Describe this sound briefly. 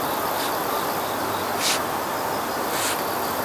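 Insects chirping steadily over an even background hiss.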